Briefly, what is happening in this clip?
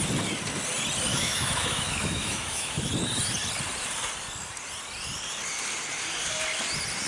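Several electric on-road RC racing cars with brushless motors lapping a track. Their high-pitched motor whines overlap, rising and falling as the cars accelerate and brake.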